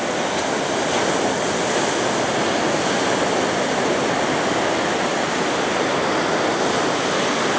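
Surf breaking on a sandy ocean beach: a steady wash of waves.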